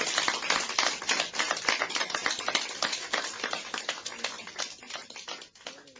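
Audience applauding, the clapping thinning out and dying away over the few seconds.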